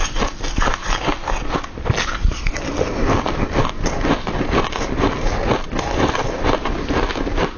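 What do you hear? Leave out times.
Close-up crunching of crushed ice being bitten and chewed, a dense run of crisp crunches.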